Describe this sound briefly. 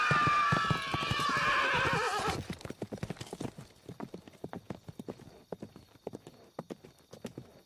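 Horse hooves clip-clopping in a rapid, continuous patter.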